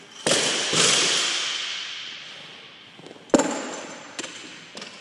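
Loaded barbell with 35 lb plates dropped onto the gym floor: two loud crashes about half a second apart as it lands and bounces, each dying away slowly. A few seconds later comes a sharp clank, then a few lighter knocks as the bar is stopped and settles.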